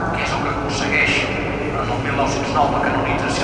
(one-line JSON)
{"title": "Santa María del Mar", "date": "2011-01-26 11:53:00", "description": "Inside the Catherdral. A man explaining the meaning and history with a microphone. Tourists all over the space.", "latitude": "41.38", "longitude": "2.18", "timezone": "Europe/Madrid"}